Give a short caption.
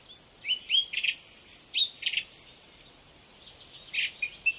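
Birds singing: a run of varied chirps, rapid trills and whistled slurring notes in short phrases, with brief pauses between them.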